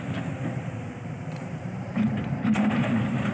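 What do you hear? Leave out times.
Kobelco SK200 crawler excavator's diesel engine running.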